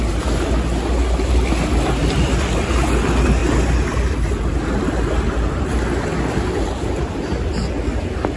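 Steady wash of sea water against a concrete seawall, with a low rumble underneath.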